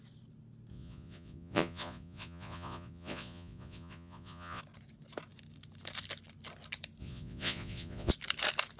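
Foil wrapper of an Upper Deck hockey card pack being torn open and crinkled by hand. Scattered crackles at first, then denser tearing and crinkling with a sharp snap in the last few seconds.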